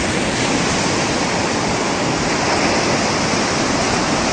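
Ocean surf washing up the beach and breaking over rocks: a steady rush of sea noise that swells slightly near the end.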